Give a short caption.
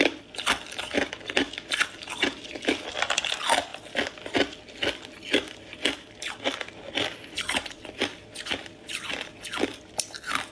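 Hard ice cubes being bitten and chewed.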